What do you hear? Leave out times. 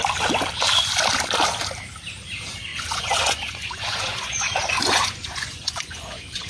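Shallow muddy water splashing and sloshing irregularly as someone wades and gropes through it by hand.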